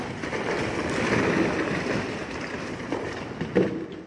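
Masonry and charred debris crashing down inside a fire-gutted church: a loud, rough rumbling noise, with a sharp knock about three and a half seconds in before the noise falls away.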